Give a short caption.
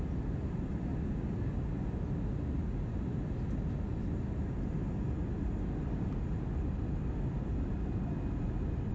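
Steady cabin noise inside an Airbus A320 airliner on descent: the jet engines and the rush of air past the fuselage make a deep, even rumble, with faint steady high tones above it.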